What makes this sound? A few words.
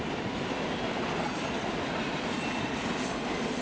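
freight train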